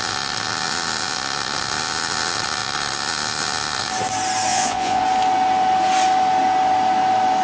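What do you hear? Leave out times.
Gas-shielded MIG welder laying a bead on steel plate with 75% argon / 25% CO2 shielding gas.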